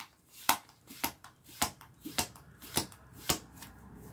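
A deck of reading cards shuffled by hand: a run of crisp card slaps and riffling clicks, about two to three a second.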